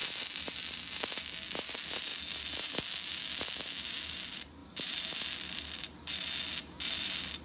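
EDM drill's electrode sparking against a broken drill bit under flowing water: a harsh high crackle full of sharp clicks. It begins just after the start and, from about four and a half seconds in, keeps breaking off in short gaps and starting again.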